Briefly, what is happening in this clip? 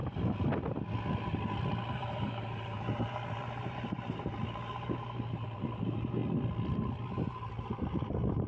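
Indo Farm 3055 DI turbo tractor's diesel engine running under load while pulling a heavily loaded trailer, loud and steady from the driver's seat.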